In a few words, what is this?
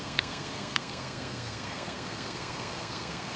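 ambience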